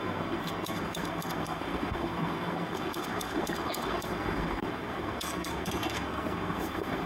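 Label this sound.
pistol parts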